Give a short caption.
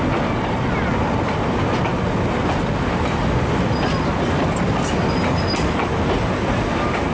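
Carriages of the Hiram Bingham luxury train rolling slowly past close by: a steady noise of steel wheels running on the rails.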